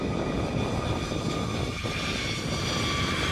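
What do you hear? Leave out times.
B-52H Stratofortress turbofan engines whining and rumbling as the bomber rolls out on the runway after landing, its drag chute deployed.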